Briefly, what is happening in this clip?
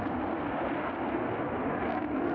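Loud, steady jet noise of a Eurofighter Typhoon's twin EJ200 turbofan engines in display flight.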